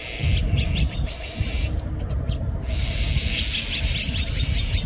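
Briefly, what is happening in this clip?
A flock of azure-winged magpies calling noisily, call after call of quick, rasping strokes, over a steady low rumble.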